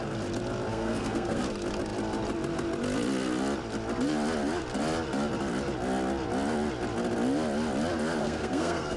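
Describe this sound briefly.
Dirt bike engine running hard, its pitch rising and falling constantly as the throttle is worked on and off.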